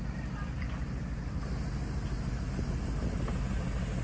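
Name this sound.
vehicle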